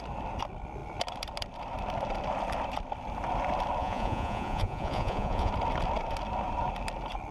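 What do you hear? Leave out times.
Propain Tyee mountain bike descending a rough trail: steady wind rush and tyre roar on the mic, with frequent rattles and knocks from the bike as it runs over bumps.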